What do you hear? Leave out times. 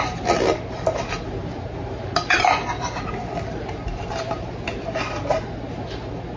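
A metal spoon scraping and clinking against the inside of an opened tin can, working out thick condensed cream soup. Irregular clinks and scrapes.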